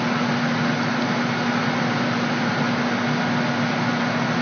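Steady hum and hiss of a fan-driven machine running, with a constant low tone under it.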